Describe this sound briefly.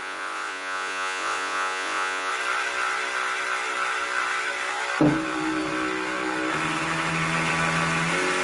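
Makita DTM50 18V cordless multi-tool running on the bench with its housing open, a steady motor whir with the oscillating head working.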